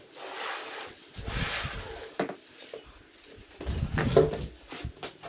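A stand-up paddleboard being pulled out of a low storage space under wooden garage shelving: irregular scraping, rubbing and a few knocks in several short bouts.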